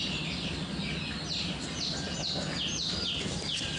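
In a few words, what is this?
birds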